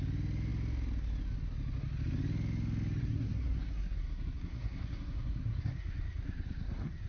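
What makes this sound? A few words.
motorcycle engine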